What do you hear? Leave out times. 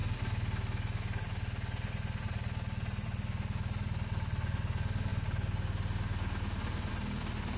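BMW R1200GS Adventure's boxer twin engine idling steadily.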